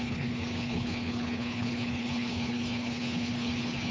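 Steady drone of an over-the-range vent fan with a constant hum, under the hiss of beef, peppers and onions sizzling in a hot skillet.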